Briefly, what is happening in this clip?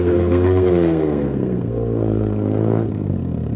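Motorcycle engine with a loud exhaust revving while riding.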